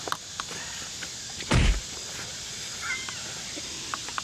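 Steady outdoor background hiss with a few sharp clicks and one heavy, dull thump a little under two seconds in. The sound cuts off abruptly near the end.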